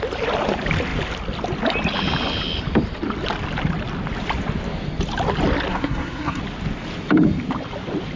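Canoe paddling on a lake: a wooden paddle dipping and pulling through the water, splashing and dripping, with occasional knocks against the canoe, the loudest near the end. Wind rumbles on the microphone throughout.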